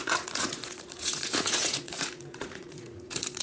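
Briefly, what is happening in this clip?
Foil trading-card pack wrappers crinkling and tearing as packs are ripped open and the wrappers handled, in repeated bouts with short pauses between. A faint steady hum runs underneath.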